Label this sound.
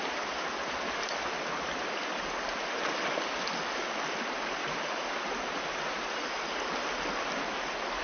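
river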